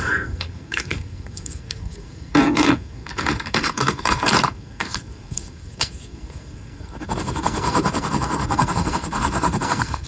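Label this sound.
pen on paper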